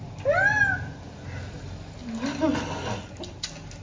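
A short wordless vocal sound, its pitch rising then falling, about half a second in, then a low murmured voice, and a single light click near the end.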